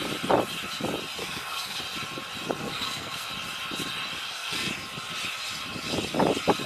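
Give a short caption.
Small steam tank locomotive (SE&CR Wainwright P Class 0-6-0T) moving slowly past with a brake van in tow, with a steady hiss and irregular low thuds.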